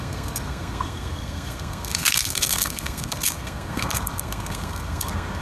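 Dry fallen leaves crunching and crackling underfoot, with a dense cluster of crunches about two and a half seconds in and scattered lighter crackles around it. A sharp click right at the start.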